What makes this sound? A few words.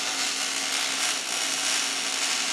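welding arc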